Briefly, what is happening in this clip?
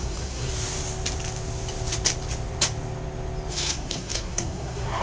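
Handling noise from a handheld video camera carried through a yard: a steady low hum with a faint constant whine, and scattered light clicks and taps of the camera being handled and of footsteps.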